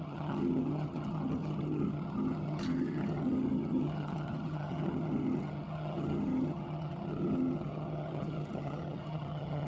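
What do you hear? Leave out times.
Dirt bike engine running loud and close, revving up and down over and over as the bike is ridden along a rough sandy trail.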